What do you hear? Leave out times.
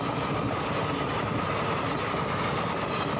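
Indian Railways passenger coaches rushing past close by at speed, their wheels and rails making a loud, steady rumble and clatter. A steady high tone runs through it.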